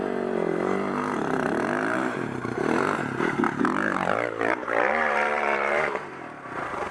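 Enduro dirt bike engine revving on and off the throttle, its pitch rising and falling through the gears. It climbs sharply about four and a half seconds in, then drops away and fades just before the end.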